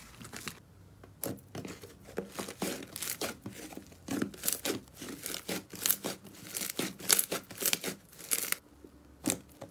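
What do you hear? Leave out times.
Foamy slime being pressed, squeezed and stretched by hand: a dense, uneven run of wet crackling and popping as trapped air bubbles burst.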